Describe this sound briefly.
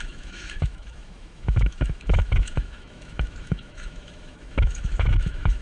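Mountain bike riding fast down a leaf-covered dirt singletrack.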